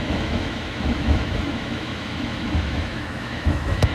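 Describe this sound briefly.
AirTrain JFK people-mover car running along its track, heard from inside the car: a steady rumble of wheels and drive.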